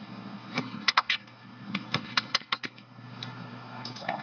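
Computer keyboard keys clicking as text is typed: a quick run of keystrokes from about half a second in, then a few more near the end, over a steady low hum.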